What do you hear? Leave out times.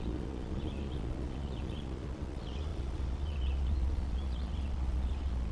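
Small birds chirping repeatedly in short, high calls over a steady low rumble.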